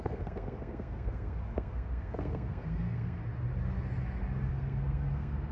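Steady low rumble of indoor room ambience, with a few light clicks and a low hum that rises in steps from about two seconds in.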